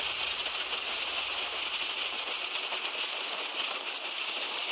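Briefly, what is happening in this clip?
Steady hiss of water spraying and draining over freshly washed gravel, with a fine crackle of wet stones. There is no low machinery rumble.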